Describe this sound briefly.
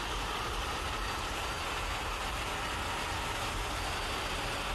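Heavy rotator tow truck's Cummins ISX diesel engine idling steadily, mostly a low sound with a faint hiss above it.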